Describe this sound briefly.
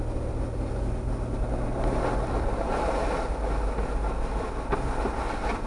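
Jeep crawling slowly along a rutted, snow-covered off-road trail.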